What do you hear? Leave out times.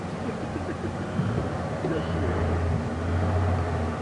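Distant jeep engines crawling up a rock slope.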